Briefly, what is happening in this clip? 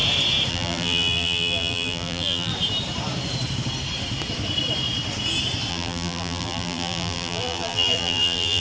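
Busy city street traffic: cars and motorcycles running and passing in a steady rumble, with several short, high-pitched horn beeps scattered throughout.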